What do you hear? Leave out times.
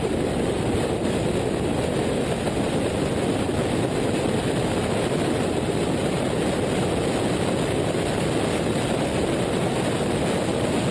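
Westfield clubman car's Honda S2000 four-cylinder engine running hard at speed, heard under heavy wind rush in the open cockpit.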